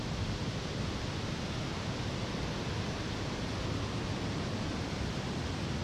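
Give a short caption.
Steady, loud rush of a mountain stream tumbling down rocky cascades beside the trail, an even noise with no breaks.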